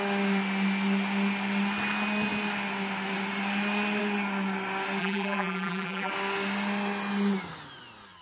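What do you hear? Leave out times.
Electric finishing sander running on a louvered wooden cabinet door, a steady motor hum.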